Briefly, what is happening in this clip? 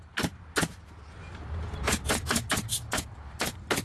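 Pneumatic upholstery staple gun driving staples through black fabric into plywood.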